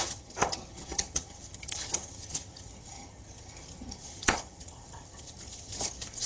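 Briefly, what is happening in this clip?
Classroom room sound: a steady low hum with scattered knocks and shuffling as people move about and drop on the carpeted floor.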